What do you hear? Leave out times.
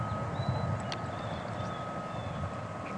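Two dogs playing rough together.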